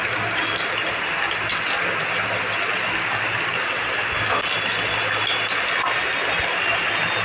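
Aluwadi slices deep-frying in hot oil in a kadhai: a steady sizzle with scattered small crackles and pops.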